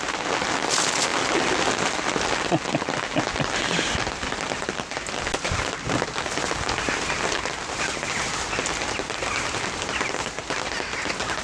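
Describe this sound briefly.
Steady heavy rain falling on the tarp overhead, with many sharp individual drop hits.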